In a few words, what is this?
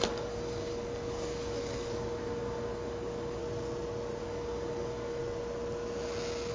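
CNC router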